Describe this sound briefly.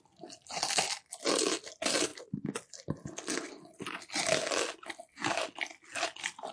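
Close-miked eating sounds: a person chewing black-bean-sauce noodles and crunching crispy fried sweet and sour pork (tangsuyuk), a dense run of crackly bites and chews.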